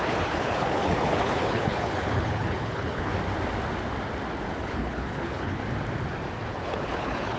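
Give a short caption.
Sea surf washing over a rocky shore, with wind buffeting the microphone.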